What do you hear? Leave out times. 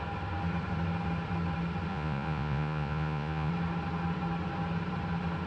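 Harrison lathe running at a steady speed, with a steady hum and a clear higher tone, while the tool turns down a 17 mm hex bar.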